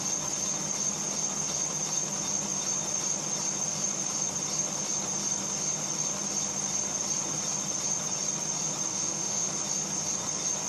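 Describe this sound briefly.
1942 Giddings & Lewis Model 25 horizontal boring machine running, its boring bar turning in the rear main seal bore of a Ford 302 engine block.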